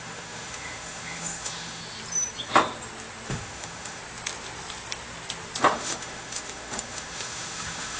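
Painter's tape and masking paper being peeled and pulled off a freshly spray-painted plastic tractor hood: quiet rustling with a few short sharp crackles, the loudest near the end, and a dull thump about three and a half seconds in, over a faint steady hum.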